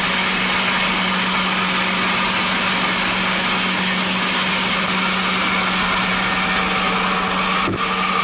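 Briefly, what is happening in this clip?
Kubota ARN460 combine harvester running steadily under load while harvesting rice, heard from inside its cab.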